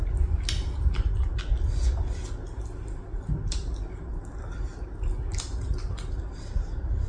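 Close-miked chewing of meat, with irregular short wet clicks of the mouth over a steady low hum.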